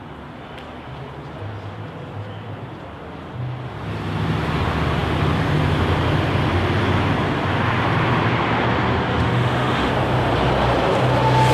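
Road traffic noise, faint at first and much louder from about three and a half seconds in, swelling to a peak near the end as a vehicle passes close.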